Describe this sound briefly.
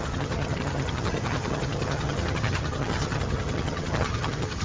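Black Hawk helicopter running nearby, its main rotor beating in a rapid, steady thudding.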